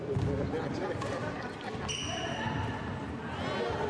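Badminton doubles rally on an indoor court: sharp racket hits on the shuttlecock and high squeaks from shoes on the court floor, with voices in the hall behind. A long squeak comes about halfway through and a few short gliding squeaks come near the end.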